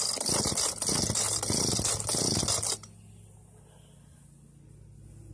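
Echo GT-230 string trimmer's two-stroke engine, cold and on choke, revved in several quick surges for about three seconds, then dropping back abruptly to a low, steady idle.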